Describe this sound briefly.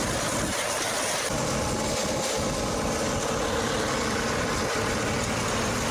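Bizon combine harvester running steadily while threshing triticale: the diesel engine and threshing machinery make a continuous loud drone.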